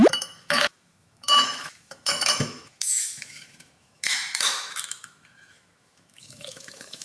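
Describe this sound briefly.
A drink being made in a glass cup. A run of sharp clinks and knocks comes first.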